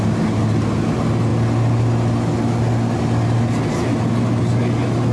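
Steady drone of a light aircraft's engine and propellers heard from inside the cabin in flight: a loud, unchanging low hum with a few higher tones over a rushing haze.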